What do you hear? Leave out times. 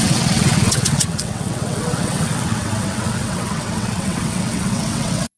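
Steady low hum of a road vehicle's engine running nearby.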